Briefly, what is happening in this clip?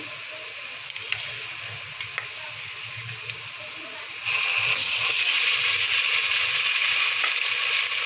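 Chopped onion sizzling in oil in an aluminium pressure cooker.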